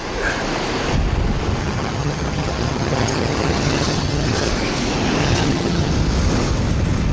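Waves breaking and washing over rocks, with wind buffeting the microphone; the wind rumble grows heavier about half a second in.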